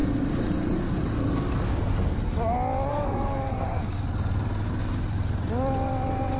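Motorcycle engine running while riding over a rough dirt track, with wind and rattle noise. The engine note climbs and then holds, about two and a half seconds in and again near the end.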